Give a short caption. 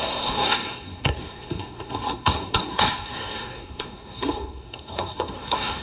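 Scattered light clicks, taps and rustles of hands handling a sink drain assembly and its packaging.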